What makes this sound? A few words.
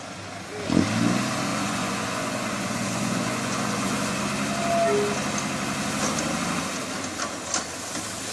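dump truck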